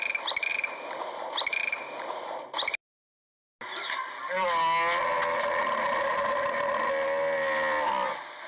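Dolphin chirping: short whistles with clicks, repeated about twice a second, then cut off. After a brief silence, a hippopotamus call: one long pitched call that slides down at its start and holds for about four seconds.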